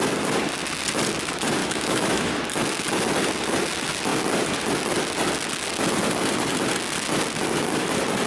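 Fireworks finale: aerial shells bursting in rapid, overlapping succession, so the bangs run together into a nearly continuous barrage.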